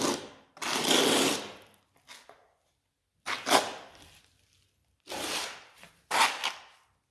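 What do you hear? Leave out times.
Steel notched trowel scraping tile adhesive across the ribbed back of a ceramic floor tile, combing it into ridges.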